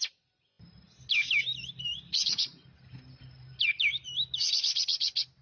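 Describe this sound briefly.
Kapas tembak (a bulbul) singing loudly in a cage.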